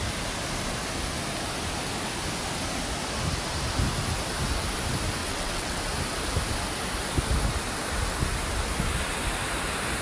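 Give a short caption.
Steady rushing of Bridal Veil Falls, a broad waterfall cascading over a rock face, together with the fast creek below it tumbling over rocks and logs.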